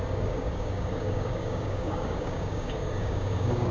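Steady low mechanical hum of background noise, with a faint tick about three seconds in.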